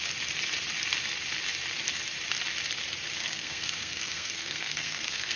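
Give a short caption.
Beef and bell-pepper kebabs sizzling steadily on a hot ridged grill pan, a continuous frying hiss with fine pops.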